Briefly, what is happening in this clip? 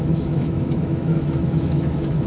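Steady drone of an airliner's engines heard inside the cabin while the aircraft rolls slowly before take-off: a constant low hum with a rumble under it and faint light rattles.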